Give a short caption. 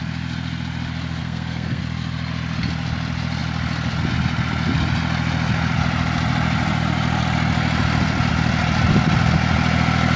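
Fordson Dexta tractor engine running steadily under load while pulling a hay tedder.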